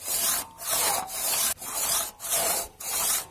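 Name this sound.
crosscut saw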